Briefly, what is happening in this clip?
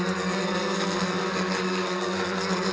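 Quadcopter drone's propellers humming steadily at a constant pitch while it flies.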